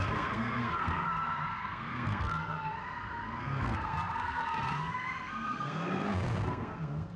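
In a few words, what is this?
car tires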